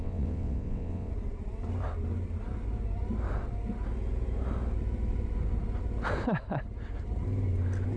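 Yamaha Ténéré 700's parallel-twin engine running steadily at low revs on a steep gravel descent. About six and a half seconds in, a brief voice-like sound from the rider, falling in pitch, is the loudest thing.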